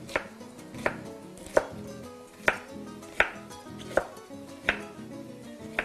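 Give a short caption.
Kitchen knife slicing an artichoke on a wooden cutting board.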